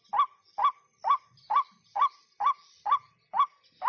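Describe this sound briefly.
White-breasted waterhen (ruak-ruak) call played from an MP3 bird caller through a loudspeaker to lure waterhens.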